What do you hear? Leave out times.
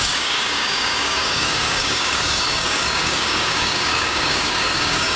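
Knocks and clicks of a steel pipe being set and clamped in a chop saw's vise.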